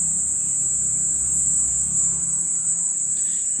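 Crickets trilling in one steady, high, continuous tone, with a faint low hum underneath.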